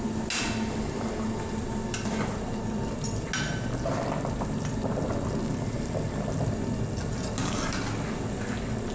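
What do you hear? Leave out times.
Pork simmering in water in an aluminium pot, a low steady bubbling, with a metal spoon clinking against the pot a few times as it is worked through the pieces.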